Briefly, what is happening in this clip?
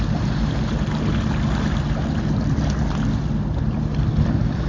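A boat's engine running at a steady low hum, with the wash of water and gusts of wind on the microphone rising and falling over it.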